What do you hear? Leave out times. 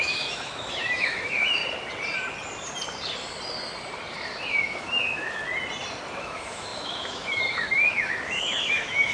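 Mallard ducklings peeping, short high chirps coming in irregular bursts, over a steady background hiss.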